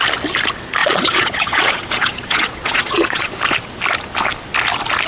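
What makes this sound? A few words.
dog drinking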